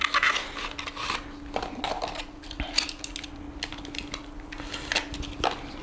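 Cardboard box and clear plastic case of a Mini GT 1:64 diecast model car being handled and opened: scattered clicks, taps and rustles of plastic and card, over a steady low hum.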